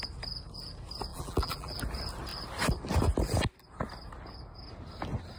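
Cricket chirping steadily at about three chirps a second, with a few sharp knocks and thumps about one and a half to three and a half seconds in.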